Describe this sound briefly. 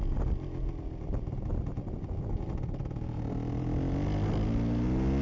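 1978 Yamaha DT400's two-stroke single-cylinder engine under way.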